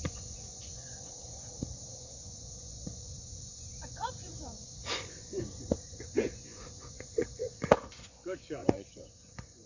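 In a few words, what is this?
cricket bat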